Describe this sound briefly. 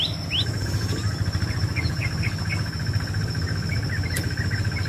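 Munias (emprit) chirping.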